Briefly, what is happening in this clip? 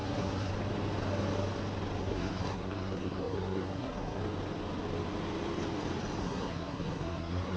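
Isuzu self-loader truck's diesel engine running steadily as the truck drives along, heard from inside the cab.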